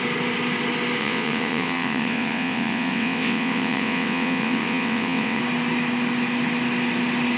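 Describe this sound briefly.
Steady machine drone with a constant low hum, unbroken throughout.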